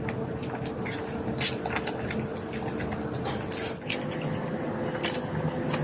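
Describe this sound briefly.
Sparse small clicks and smacks of a person eating chicken wings with her fingers, over a faint steady hum.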